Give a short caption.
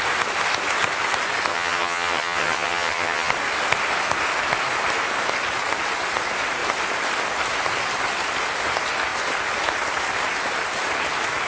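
Large seated audience applauding steadily, many hands clapping at once.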